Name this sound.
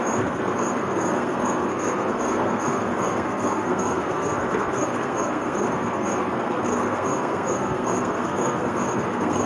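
cricket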